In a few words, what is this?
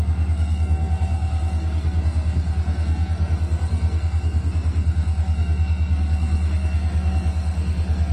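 diesel locomotive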